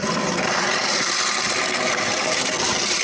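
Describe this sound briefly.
Long green bamboo poles being handled: a sustained scraping as poles drag over the concrete road and each other, with separate knocks and clatters before and after as poles are dropped and stacked.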